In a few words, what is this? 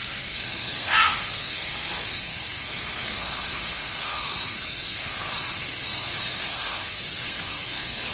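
monkey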